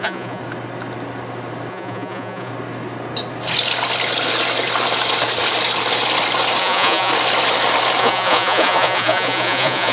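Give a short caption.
Plantain chunks, still wet from a salty vinegar-water soak, going into a pot of hot oil.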